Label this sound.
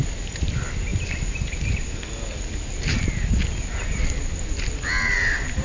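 bird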